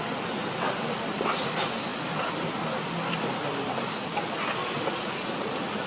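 Outdoor insects buzzing steadily, with a few short rising high chirps.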